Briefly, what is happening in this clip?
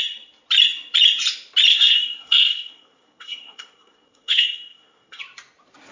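Macaws calling: harsh squawks come at irregular intervals.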